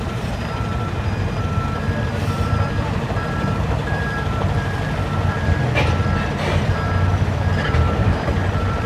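Truck reversing alarm beeping steadily in a repeating pattern, over the low, steady running of the heavy-haul tractor unit's diesel engine as it manoeuvres a low-bed trailer. A short hiss of air comes near the end.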